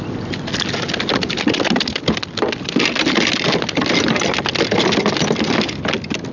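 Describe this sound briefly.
Water sloshing and gurgling against a kayak's hull as it moves through the bay.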